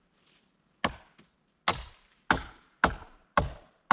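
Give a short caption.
Wood being chopped.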